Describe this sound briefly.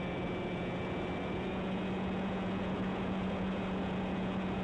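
Model plane's motor and propeller running with a steady hum, recorded by a camera on the wing, over loud wind rush.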